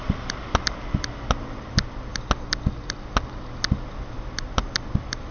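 Computer mouse button clicking repeatedly, about three sharp, irregular clicks a second, over a low steady hum.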